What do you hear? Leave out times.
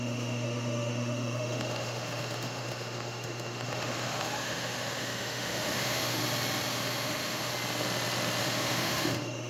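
Singer 20U industrial zigzag sewing machine stitching free-motion embroidery over a steady motor hum, its pitch rising and falling as the speed changes, with two brief stops.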